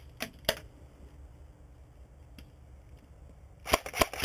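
Airsoft gunfire: two sharp cracks within the first second, then a quick run of four about four seconds in.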